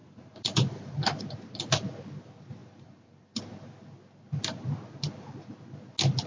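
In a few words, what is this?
computer mouse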